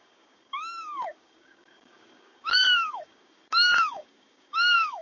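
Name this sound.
kitten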